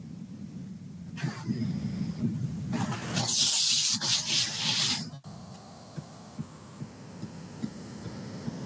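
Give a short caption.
Open-microphone room noise: a steady low hum, broken by a few short loud noises.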